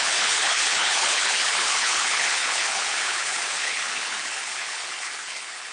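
Audience applauding, the clapping fading away gradually.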